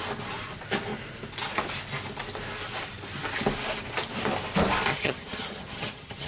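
Paper and card stock rustling and scraping faintly as hands fold a card and press it flat along the crease, in a series of short, irregular strokes.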